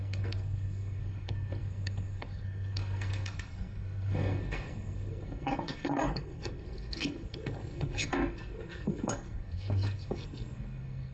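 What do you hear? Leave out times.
Sharp metallic clicks and clinks from a screwdriver and a steel hose clamp being handled on a wooden drill stand.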